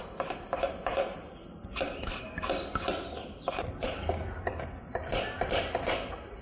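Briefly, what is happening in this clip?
Irregular sharp clicks and light taps, about twenty, typical of small objects being handled and set down on a table.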